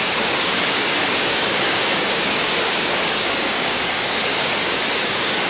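Steady, loud rush of the Trevi Fountain's falling water.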